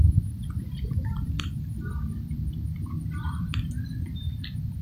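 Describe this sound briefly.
Outdoor ambience: a steady low rumble with scattered short bird chirps.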